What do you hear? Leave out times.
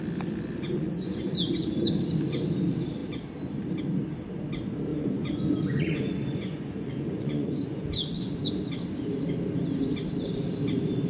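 Crested kingfisher calling.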